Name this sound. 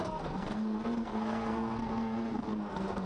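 rally car engine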